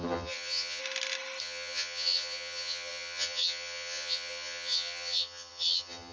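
Wooden spoon scraping and knocking against a plastic jar and glass baking dishes while spreading mashed yams, a run of light clicks and taps that stops about six seconds in, over a faint steady hum.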